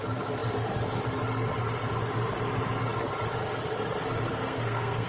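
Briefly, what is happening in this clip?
Motorboat engine running steadily: a low, even hum with a rushing noise over it.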